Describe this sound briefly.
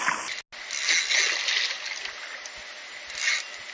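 Water splashing and sloshing beside a kayak.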